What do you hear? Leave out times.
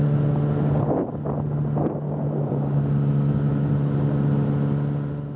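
Motorboat engine running at a steady pitch, with wind and water rushing past.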